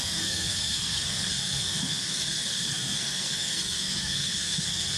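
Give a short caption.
Steady high-pitched insect drone with a fine, rapid pulsing.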